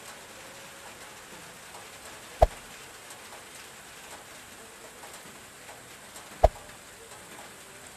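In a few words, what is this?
rain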